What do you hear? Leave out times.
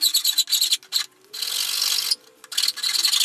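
Flat hand file rasping across a cast aluminium motorcycle triple clamp. A few short quick strokes come first.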